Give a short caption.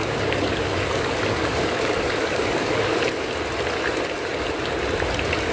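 Heavy rain falling steadily, an even, continuous hiss and patter.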